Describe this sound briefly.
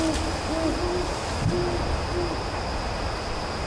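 An owl hooting faintly.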